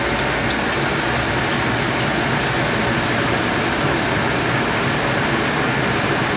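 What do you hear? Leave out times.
Steady background noise with a low hum and a few faint light clicks; no speech.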